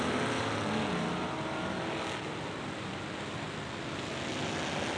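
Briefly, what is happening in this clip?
Engines of several race cars and pickup trucks running together around a dirt oval, their different pitches overlapping and rising and falling as they rev through the turns.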